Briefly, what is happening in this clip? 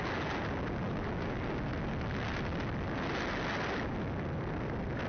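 Loud, steady wind noise from air rushing over the onboard camera's microphone on a Masterline Preacherman RC glider in flight.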